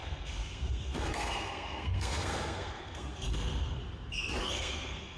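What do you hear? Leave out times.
Squash rally.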